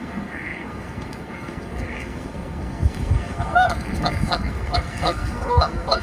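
Canada geese honking: a run of about ten quick honks beginning about halfway in, over a low wind rumble on the microphone.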